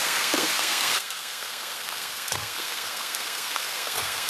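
A steady rushing hiss, loud for about the first second, then dropping to a quieter hiss. Over the quieter hiss come faint crackles and two low puffs from charcoal catching in a lit chimney starter.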